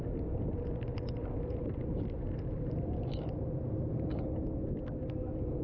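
Engine running steadily: a constant low rumble with a steady hum, and scattered light ticks over it.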